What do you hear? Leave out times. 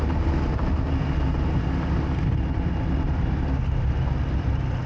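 Steady low engine drone and road noise of a vehicle driving along a street, heard from the moving vehicle itself.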